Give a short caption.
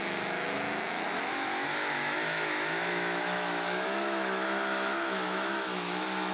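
Super modified 2WD pulling truck's supercharged engine at full throttle, pulling the sled.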